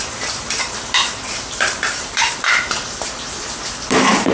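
Wooden spatula knocking and scraping against a porcelain bowl to get the palm sugar out, a handful of short knocks, then stirring in a stainless steel pot of curry, with a louder clatter near the end.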